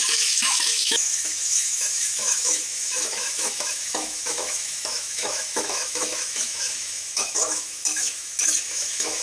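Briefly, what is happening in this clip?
Hot oil in a hammered metal kadai giving scattered small pops and crackles.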